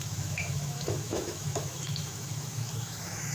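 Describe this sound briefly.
Spinach pakoras deep-frying in a kadhai of hot oil with a steady sizzle, while a metal slotted skimmer stirs them and clinks against the pan now and then.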